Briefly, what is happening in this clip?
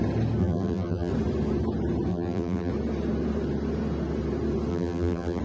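New Flyer XN40 city bus with its Cummins Westport ISL-G natural-gas inline-six engine running steadily.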